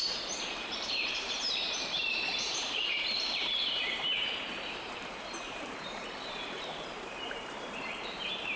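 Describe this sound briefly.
Many small birds chirping and chattering, their short high calls overlapping without a break, over a steady background hiss.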